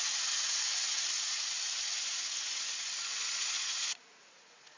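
Marinated chicken pieces sizzling loudly in butter on a hot tawa, a steady frying hiss. About four seconds in it drops suddenly to a much fainter sizzle.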